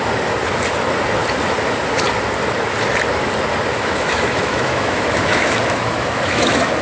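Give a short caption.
Steady rush of water flowing in a small, shallow river.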